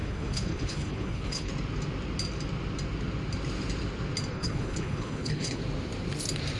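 Shop background noise: a steady low hum with a few faint, scattered clicks and clinks.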